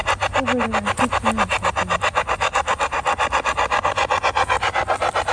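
Spirit box sweeping through radio stations: fast, even chops of static at about ten a second, with short snatches of broadcast voice breaking through in the first two seconds.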